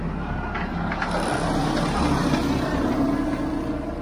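Freightliner FL70 semi truck's diesel engine running as the truck drives, its sound rising about a second in and then holding steady.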